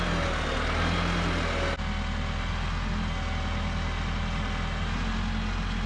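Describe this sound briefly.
New Holland T2420 compact tractor's diesel engine running steadily.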